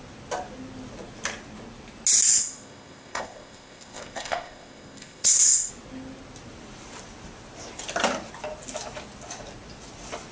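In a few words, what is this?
clicker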